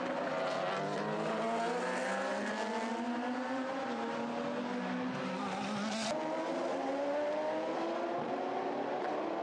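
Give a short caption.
Several GT and sports-prototype race cars passing at speed, their engine notes overlapping without a break. The pitch climbs and drops back again and again as the cars accelerate up through the gears.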